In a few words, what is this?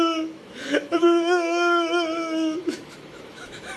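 crying man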